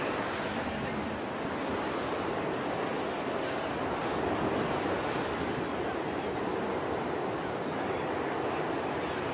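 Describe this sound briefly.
Sea surf breaking on the shore: a steady rushing wash of waves.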